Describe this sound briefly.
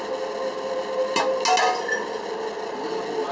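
Popcorn kernels popping in a halogen convection oven: about nine sharp pops at uneven intervals over the steady hum of the oven running.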